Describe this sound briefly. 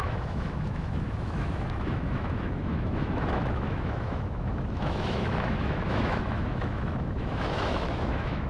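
Wind rumbling on the microphone of a skier going downhill.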